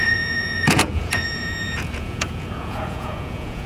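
Power drill driving a Phillips screw down: a steady high motor whine that stops with a click about a second in, then a second short run of under a second to snug the screw.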